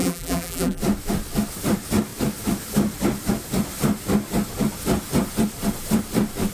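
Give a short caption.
Steam locomotive S15 No. 506, a two-cylinder 4-6-0, working hard up a steep incline: a steady, even chuffing exhaust beat with steam hiss.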